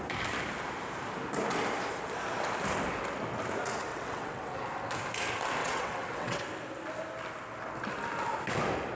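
Hockey skate blades scraping and carving on rink ice, with a series of knocks from pucks and sticks striking the ice, goalie pads and boards; the loudest knock comes near the end.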